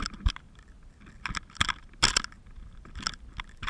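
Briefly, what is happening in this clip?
Underwater camera rig on a fishing line clicking and rattling underwater.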